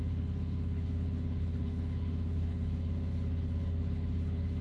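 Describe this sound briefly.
KiHa 40 diesel railcar running between stations, heard from inside the car: a steady low diesel engine drone with rail and running noise, recorded binaurally.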